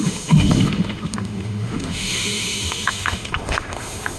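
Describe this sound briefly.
Scuba diver breathing underwater through a regulator.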